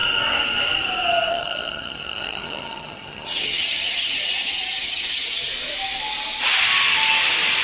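Tokyo Metro 10000 series train braking to a stop: the traction motor whine falls in pitch and fades. About three and a half seconds in, a sudden loud hiss of compressed air starts as the train comes to a stand, and a second, louder hiss joins about three seconds later.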